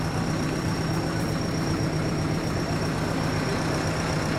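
Steyr 4095 tractor's diesel engine idling steadily, with a thin high steady whine over it.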